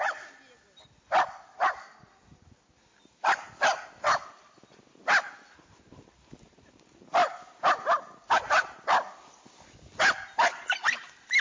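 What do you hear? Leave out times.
Welsh corgi barking.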